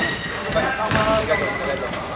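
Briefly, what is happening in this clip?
A basketball bouncing on a wooden gym floor, with voices echoing around a large hall.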